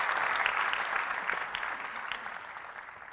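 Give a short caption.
Conference audience applauding.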